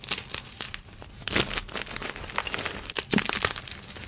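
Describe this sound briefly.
Hands squeezing and crumbling chunks of gym chalk, a dense, irregular run of crunches and crackles.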